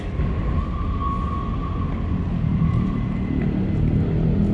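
Outdoor urban ambience: a steady low rumble with a thin, steady high whine over it, the whine strongest about a second in.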